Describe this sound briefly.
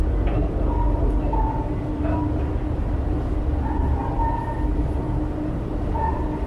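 Toronto subway train on Line 1 rumbling steadily through the station, with faint short high squeals coming and going over the low rumble.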